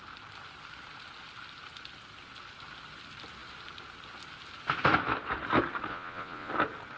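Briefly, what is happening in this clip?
Steady rain falling during a thunderstorm.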